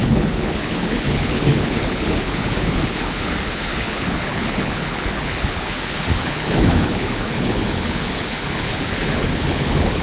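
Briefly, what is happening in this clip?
Heavy rain pouring in a windstorm, a steady dense hiss.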